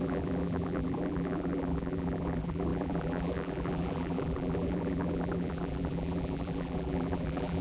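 Loud, continuous rumbling noise of wind buffeting the microphone.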